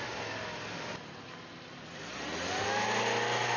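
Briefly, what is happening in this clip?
Hyundai Elantra GT's 1.8-litre four-cylinder engine on its stock exhaust as the car is driven at low speed.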